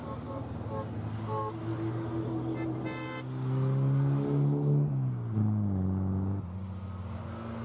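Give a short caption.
Old Comecon-era cars running, with several short horn toots.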